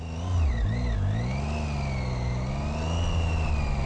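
Triumph Tiger 800's three-cylinder engine pulling away and accelerating. Its pitch dips briefly about a second in, then rises and holds steady.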